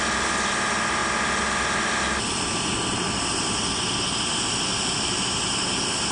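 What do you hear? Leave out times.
Heavy vehicle engines running steadily and loudly.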